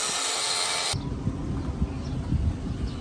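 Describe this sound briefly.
Angle grinder with an abrasive disc grinding steel.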